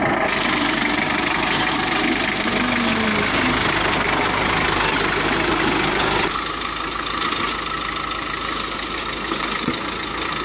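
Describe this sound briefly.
A Mitsubishi Pajero's engine running at low revs as it crawls down a rocky gully.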